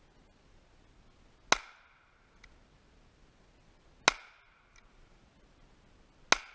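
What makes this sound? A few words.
handgun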